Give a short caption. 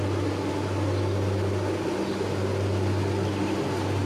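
Steady low mechanical hum.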